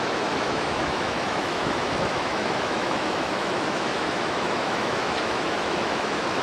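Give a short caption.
Steady, even rushing of flowing water with no breaks or changes.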